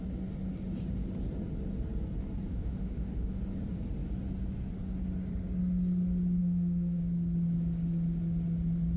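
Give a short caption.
Boeing 737-700's CFM56-7B27 jet engines running at taxi power, heard inside the cabin from a window seat over the wing.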